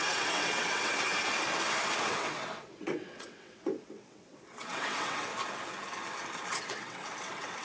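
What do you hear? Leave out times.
Model railway locomotive running on the track.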